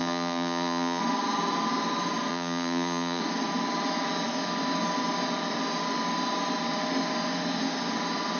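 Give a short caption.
Goodman gas furnace's draft inducer fan motor running steadily: a constant whirring hum with several steady tones. The pressure switch is jumped out, so the furnace moves on through its pre-ignition stage while the igniter heats.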